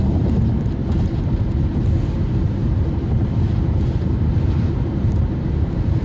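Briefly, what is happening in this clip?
Steady low rumble of a moving car's road and engine noise.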